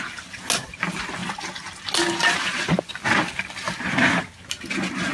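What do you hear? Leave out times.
Firewood being handled and split into kindling: several sharp wooden knocks and clacks, spaced irregularly, with rustling and scraping of sticks in between.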